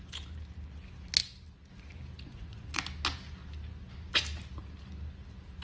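Sucking on a boiled crawfish: about five short, sharp slurps, the loudest about a second in, over a steady low hum.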